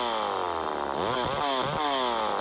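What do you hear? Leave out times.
1970s Homelite two-stroke chainsaw running.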